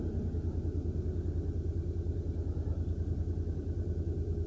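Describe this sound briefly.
Honda NC750X motorcycle's parallel-twin engine running at low speed.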